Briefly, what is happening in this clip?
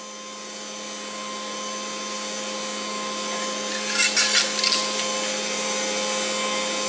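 Steady hum of a running workshop machine motor.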